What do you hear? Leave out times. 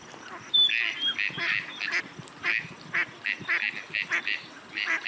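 Gadwall ducks calling.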